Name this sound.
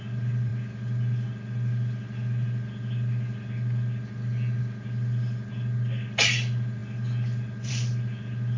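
hum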